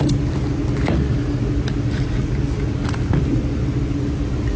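Clear plastic blister packaging being handled, giving a few sharp clicks, the loudest just after the start, another about a second in and one more past three seconds, over a steady low hum.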